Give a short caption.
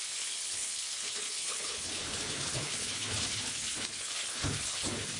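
Chopped cabbage sizzling steadily in a hot frying pan while it is stir-fried with a wooden utensil.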